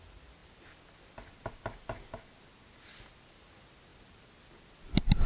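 Cardboard packaging being handled and tapped: about five light taps, a soft brush, then three loud knocks in quick succession near the end.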